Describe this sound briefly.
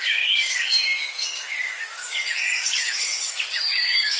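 Small birds chirping and trilling, many short overlapping calls that keep going, over a faint steady background hiss.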